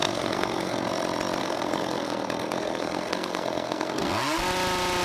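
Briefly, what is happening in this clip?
McCulloch 10-10 two-stroke chainsaw, with no bar or chain fitted, catching on a pull of the starter rope and settling to idle.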